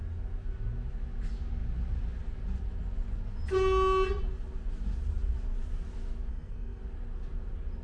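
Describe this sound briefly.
Low rumble of a bus engine and road noise heard on board a moving London bus.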